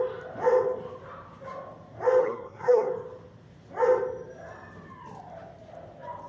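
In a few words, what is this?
dog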